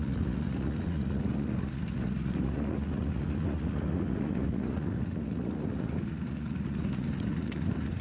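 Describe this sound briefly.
Jet noise from an Airbus A340-313's four CFM56-5C turbofan engines as the airliner climbs past.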